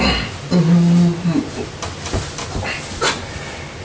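A person's voice making a low, held 'mm' for under a second, about a second in, with faint rustling around it.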